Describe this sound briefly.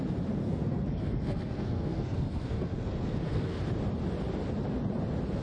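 Storm waves breaking and washing in a rough sea, with storm-force wind buffeting the microphone in a heavy low rumble.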